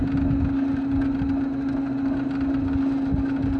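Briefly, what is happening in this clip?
Ski rope tow's wheel and drive running, a steady mechanical hum with one held tone.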